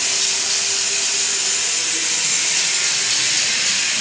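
Steady, even hiss of outdoor background noise.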